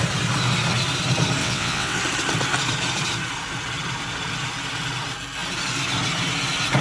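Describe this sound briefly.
Grillbot cleaning robot's electric motors whirring steadily as its rotating brushes scrub along a grill grate, with a scraping sound from the bristles on the bars.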